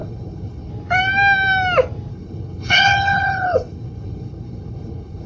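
Domestic cat meowing in a hoarse voice: two drawn-out meows about a second long, each dropping in pitch at the end, after the tail of an earlier one. These are the insistent calls of a clingy, attention-seeking cat trying to get something across.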